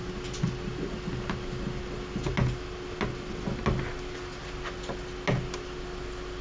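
Stylus tip tapping and clicking on a tablet screen during handwriting: irregular faint clicks, roughly one a second, over a steady faint electrical hum.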